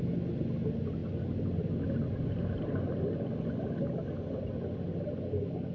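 Underwater sound picked up by a dive camera: a steady, muffled low rumble with a grainy bubbling texture from the divers' exhaled air.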